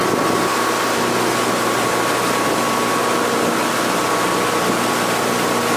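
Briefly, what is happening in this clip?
Motorboat engine running steadily at speed, with rushing water and wind.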